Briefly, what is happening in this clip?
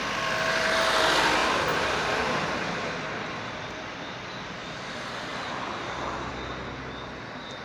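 Cars passing on the road one after another.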